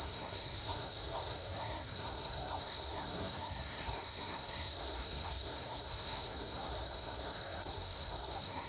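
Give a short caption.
Steady, unbroken high-pitched drone of an insect chorus, with a low rumble underneath and faint, scattered bird calls.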